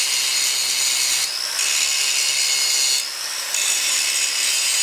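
Angle grinder grinding the steel face of a forged hammer held in a vise, flattening it by taking down the high spots. A steady hissing grind with a high whine, which eases off twice for about half a second as the disc lifts from the work.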